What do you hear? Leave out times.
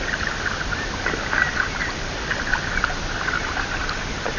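Kayak paddle strokes on calm water: soft, irregular dips, drips and splashes from a double-bladed paddle, heard faint and muffled over a low rumble.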